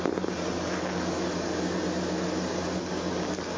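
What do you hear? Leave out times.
Steady hum of a running motor, with a few faint clicks.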